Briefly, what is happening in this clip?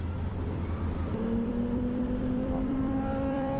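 Superbike engine running at high revs, its pitch climbing slightly, over a low steady rumble of wind and road.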